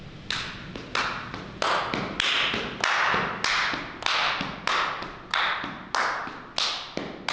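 A dancer's hand claps, about a dozen sharp claps at a brisk, slightly uneven pace, each followed by a short echo off the hard floor and walls of a large room.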